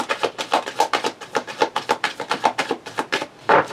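Tarot cards being shuffled by hand: a quick run of crisp card flicks, about eight a second, with one louder knock near the end.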